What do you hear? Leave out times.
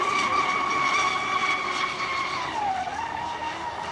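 Promise Hobby Falcon catamaran RC boat's Castle 2028 brushless electric motor whining at high speed, the pitch sliding up and down with throttle through the turns.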